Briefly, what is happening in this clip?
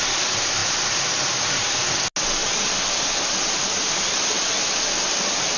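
Steady rushing of flowing water, even and unbroken.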